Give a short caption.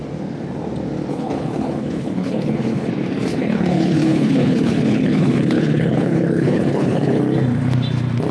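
Street traffic.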